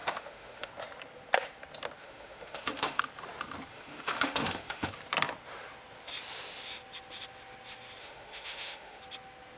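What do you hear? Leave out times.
Plastic clicks and knocks of a Cisco 7940G IP phone's handset being jiggled in its cradle, in clusters of several sharp clicks.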